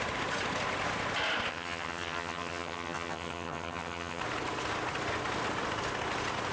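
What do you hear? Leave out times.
Small engine of a portable drum concrete mixer running steadily, while the tipped drum pours loose sand and gravel into a steel wheelbarrow. The mix is still coming out separated rather than blended into concrete.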